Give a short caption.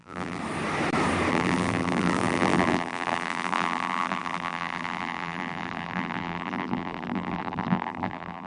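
Irish Rail diesel multiple-unit train running through the station.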